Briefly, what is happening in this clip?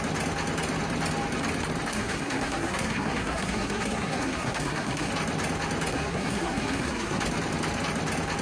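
Boat engine running steadily: a low hum with a rapid, even clatter.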